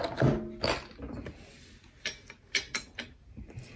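Handling noise from a lock cylinder and a bench vise. There is a sharp knock with a brief metallic ring about half a second in, then fabric rustling close to the microphone, then several light clicks of small metal parts on the bench.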